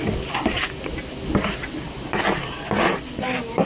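Pandesal bread dough being kneaded by hand on a floured tabletop: irregular pressing and rubbing of the dough with soft thumps against the table, and a sharper knock near the end.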